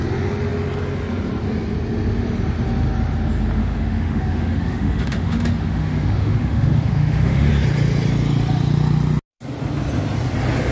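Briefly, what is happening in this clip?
Heavy diesel trucks running slowly in road traffic.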